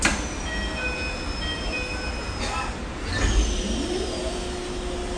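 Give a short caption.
Inside a Keikyu 1000-series electric train standing still.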